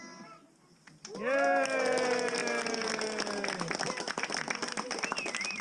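A children's choir finishes singing about half a second in. After a brief pause, an audience breaks into clapping and cheering, with one long falling "woo" over the applause.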